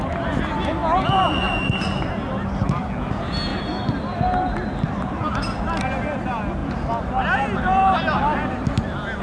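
Several players calling and shouting to one another across a football pitch, voices overlapping, with a few sharp thuds; the loudest comes about two and a half seconds in.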